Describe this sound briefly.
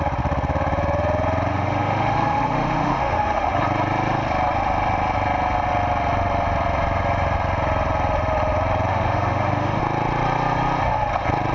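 1991 Suzuki GS400E's air-cooled 400 cc parallel-twin engine running under way, heard through a one-off silencer.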